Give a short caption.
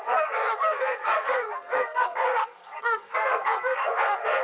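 A large pack of dogs howling together in a continuous chorus of many overlapping, wavering howls, with yips and barks mixed in.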